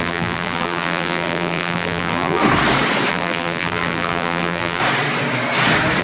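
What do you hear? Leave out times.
Dragon boat paddle strokes in a paddle-pool tank.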